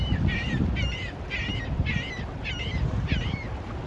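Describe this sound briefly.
Wind rumbling on the microphone, with a bird calling over it.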